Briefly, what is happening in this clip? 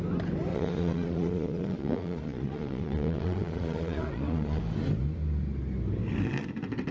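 Several car and motorcycle engines at a car meet revving and running, their pitch repeatedly rising and falling, over a background of crowd voices.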